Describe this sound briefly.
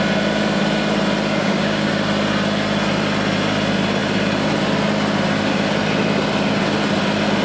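Kubota BX25 compact tractor's three-cylinder diesel engine running steadily at an even speed while plowing snow.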